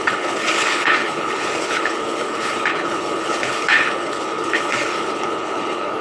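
Soft taps and rustling of hands rolling a breadcrumbed meatball in sesame seeds on a plate, with two sharper knocks about a second in and near four seconds, over a faint steady hum.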